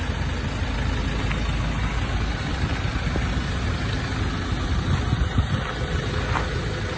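Ford Ranger 2.2 TDCi four-cylinder diesel engine idling steadily, with a few brief clicks in the second half.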